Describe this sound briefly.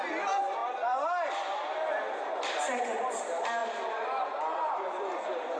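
Arena crowd talking.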